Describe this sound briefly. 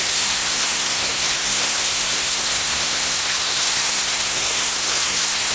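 Large fountain's water cannons and jets spraying and splashing into the basin: a loud, steady rush of falling water.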